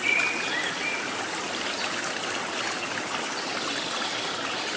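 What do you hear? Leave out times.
Steady sound of running water, a stream-like trickle.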